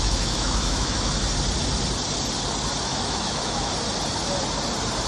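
Steady outdoor background noise: a low traffic rumble under a constant high hiss, with no distinct events.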